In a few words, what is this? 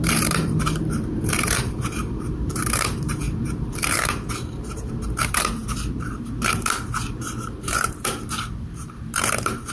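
scissors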